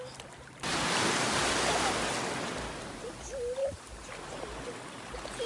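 Small waves washing and breaking in shallow sea water. The wash swells suddenly about a second in, eases off, and swells again near the end.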